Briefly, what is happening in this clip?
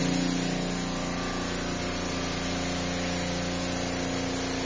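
Industrial motor-and-pump machinery running steadily: a constant hum of several tones with a hiss over it.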